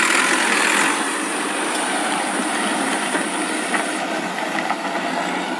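Toy tractor's small battery motor and gears whirring steadily.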